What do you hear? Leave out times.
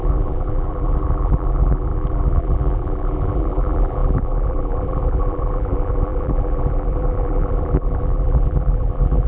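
Super73 RX electric bike riding at speed: heavy wind rumble on the microphone, with a steady whine from the motor and fat tyres.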